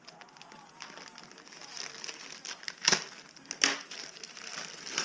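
A plastic mailer bag crinkling and rustling as it is cut open with a knife and handled, with a few sharp, loud crackles about three and four seconds in.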